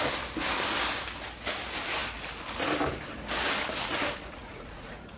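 Black plastic wrapping rustling and crinkling in irregular surges as a boxed Funko Pop figure is pulled out of it, dying down about four seconds in.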